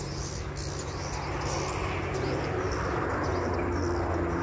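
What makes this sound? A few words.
swiftlet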